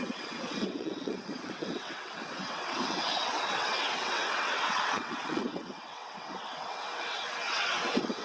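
Small twin-engine business jet's engines running: a faint high steady whine over a rushing noise that swells and eases. Gusts of wind buffet the microphone.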